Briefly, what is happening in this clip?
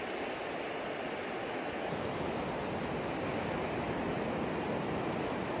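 Surf washing onto a sandy beach, with wind on the microphone.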